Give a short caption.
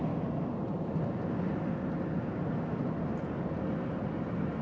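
Steady road and engine noise of a car driving at speed, heard from inside the cabin, with a few faint ticks.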